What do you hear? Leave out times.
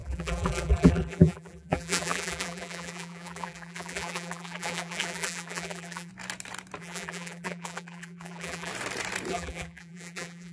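Paper and tissue-paper wrapping rustling and crinkling under a hand, in irregular bursts with pauses and a few sharp knocks of box handling.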